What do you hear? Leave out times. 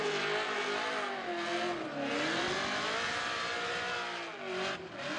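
A drift car's engine revs up and down again and again through a run, over a hiss of sliding, smoking tyres.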